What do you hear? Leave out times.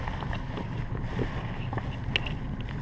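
Low rumble of wind buffeting the microphone, with scattered clicks and rustles from hands handling a fishing backpack and a plastic tackle box.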